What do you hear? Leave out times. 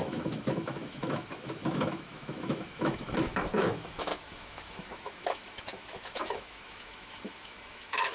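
Ratchet wrench clicking fast as a nut is turned inside a car tailgate's sheet-metal panel.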